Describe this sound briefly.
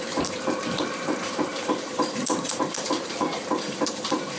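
Irregular light clicks and creaks from a baby bouncing in a doorway jumper, its straps and clamp working and small feet patting the rug.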